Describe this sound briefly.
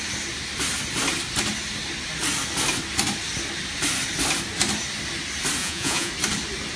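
Automatic twin-parallel wire stripping, crimping and tin-soldering machine running its cycle: short, sharp bursts of compressed air from its pneumatic actuators repeat in a quick, uneven rhythm over a steady hiss.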